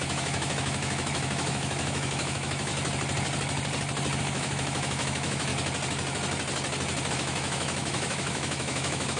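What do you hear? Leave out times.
Band sawmill running steadily with its blade cutting a slab from a log, a continuous hum with a rapid rattle.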